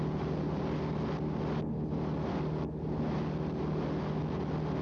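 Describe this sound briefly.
Boat engine running steadily under way, a constant low drone, with wind noise on the microphone.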